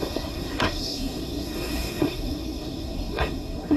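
Watermelon being bitten and chewed close to the microphone: a few sharp crunching clicks, the strongest about a second in and again a little past three seconds.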